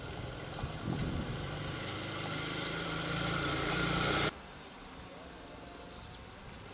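A motorcycle engine passing close on the road, getting louder, then cut off abruptly about four and a half seconds in. Afterwards there is quieter outdoor background with a few short bird chirps near the end.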